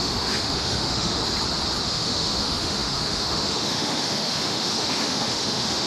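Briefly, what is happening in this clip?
Steady outdoor background noise: wind rumbling on the microphone under a constant high-pitched hiss, with a few faint ticks.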